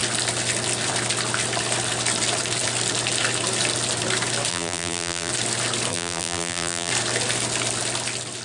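Fountain water spraying from a stainless steel linear fan jet nozzle and splashing back into its basin, a steady rushing with a low hum underneath. It fades out shortly before the end.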